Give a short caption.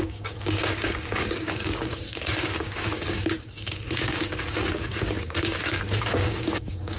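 Reformed gym chalk crumbled and crushed by hand: a dense, uneven crackle of small crunches and clicks as the pieces break apart and powder falls.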